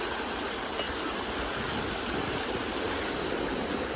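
Creek water rushing steadily through flooded brush and over debris: the outflow from a breached beaver dam draining the pond.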